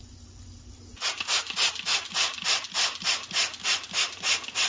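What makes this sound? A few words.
scrubbing pad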